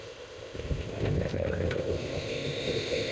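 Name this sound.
scuba bubbles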